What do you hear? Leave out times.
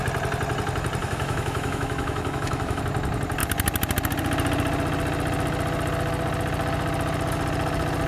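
Kubota walk-behind tractor's single-cylinder diesel engine running steadily under load while rotary tilling.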